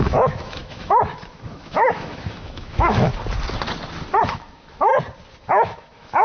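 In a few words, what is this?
dog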